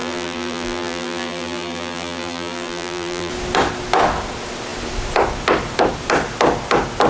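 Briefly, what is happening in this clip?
Hammer driving nails into a wooden roof rafter: a couple of single strikes.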